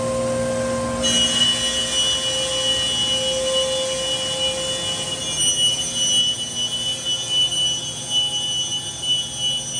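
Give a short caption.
Holz-Her Dynestic 7532 CNC router running.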